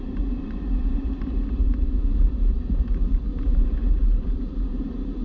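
Steady low rumble of airflow and cockpit noise inside a G103 Twin Astir two-seat glider on aerotow, with a few faint ticks.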